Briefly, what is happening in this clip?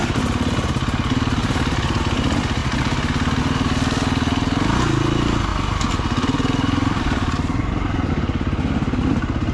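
Husqvarna FE350 four-stroke single-cylinder dirt bike engine running under changing throttle.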